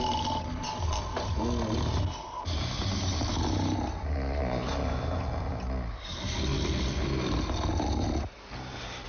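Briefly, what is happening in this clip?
Men snoring in deep sleep.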